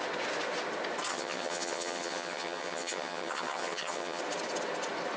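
A few faint metallic clicks and light scrapes as hands handle the steel secondary air tubes and baffle inside a woodstove firebox, over a low steady hiss. The clicks come singly and then in a short cluster past the middle.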